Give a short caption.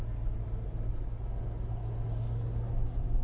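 1970 Buick Estate Wagon's 455 V8 heard from inside the cabin as a steady low drone while driving, with road noise from the wet highway.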